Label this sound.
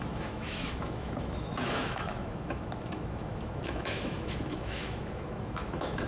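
plastic parts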